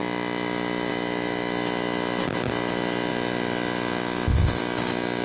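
Low steady electrical mains hum through the meeting room's microphone system, with two short clicks about two and a half seconds in and a soft low bump near the end.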